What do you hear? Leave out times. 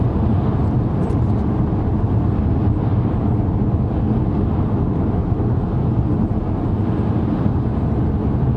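Steady low road and engine noise of a moving car, heard from inside the cabin.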